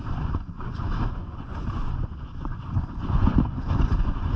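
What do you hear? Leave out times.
Wind buffeting a GoPro microphone during a downhill ski run, a loud rumble that swells and eases, over the scraping hiss of skis sliding on packed snow.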